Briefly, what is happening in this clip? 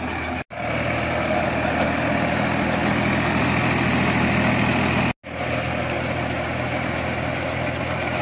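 Tractor engine running steadily while it pulls a mini round baler baling straw.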